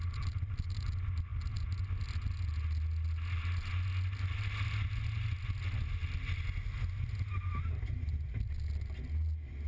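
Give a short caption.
Car driving across wet pavement, heard through a camera mounted on its hood: a steady low engine and road drone.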